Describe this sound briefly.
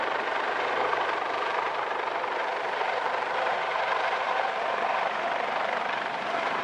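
Coast Guard HH-65 Dolphin helicopter's rotors and twin turbine engines running loud and steady as it flies in, hovers low and sets down on a grass field.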